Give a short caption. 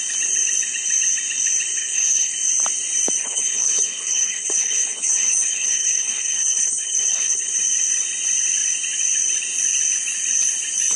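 Night chorus of insects, likely crickets among them: several steady, high-pitched trills layered on top of one another, pulsing finely.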